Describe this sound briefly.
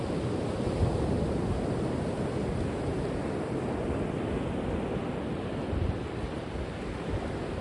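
Ocean surf breaking on a reef.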